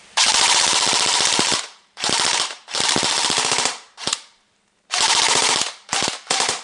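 KWA SR-10 airsoft electric rifle with a 2GX gearbox firing on full auto: about seven bursts of rapid, evenly spaced shots, the first and longest about a second and a half, the last ones short.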